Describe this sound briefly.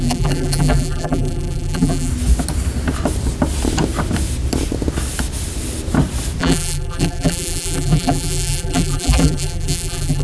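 Brass doorknob being fumbled and jiggled, giving scattered light clicks and knocks at irregular intervals over a steady low hum.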